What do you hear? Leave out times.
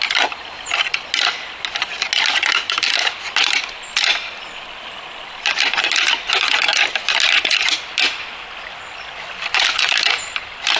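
Footsteps crunching and crackling through dry leaves and twigs, in irregular bouts of a few steps with short pauses between.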